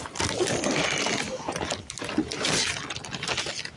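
Crinkly rustling and crackling with many small clicks, like plastic sheeting being handled. It dies down near the end.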